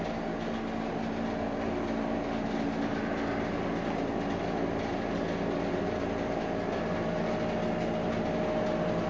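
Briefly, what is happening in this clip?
Steady mechanical hum with several held tones that shift in pitch now and then, growing a little louder.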